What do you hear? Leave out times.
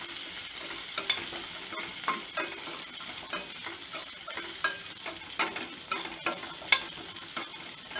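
Shallots, onion, garlic and green chilli sizzling as they sauté in hot oil in a stainless steel kadai, stirred with a steel ladle that scrapes and clinks against the pan many times.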